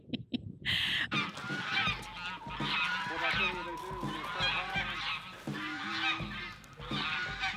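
A short laugh, then repeated honking calls of farm fowl, with wind rumbling on the microphone.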